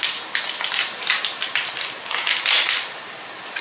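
Crinkly candy-bar wrapper being torn open and scrunched by hand: a run of sharp crackles and rustles, loudest a little under three seconds in.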